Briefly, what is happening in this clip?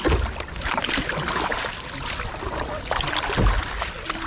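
Kayak paddle strokes: the blades of a double-bladed paddle dipping and splashing into the sea, alternating sides, over a steady rush of wind and water.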